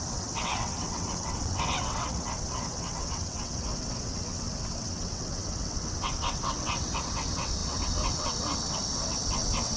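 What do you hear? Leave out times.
Steady high-pitched insect chorus.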